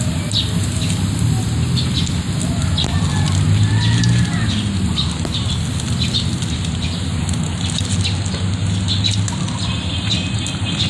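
Wood fire crackling under an empty wok, with scattered small pops and a sharper snap about two and a half seconds in, over a low steady rumble.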